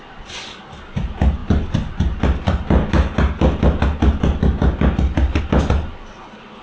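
Gloved hands patting a breaded chicken fillet down into a tray of breadcrumbs: a quick, even run of soft thuds, about four a second, starting about half a second in and stopping near the end.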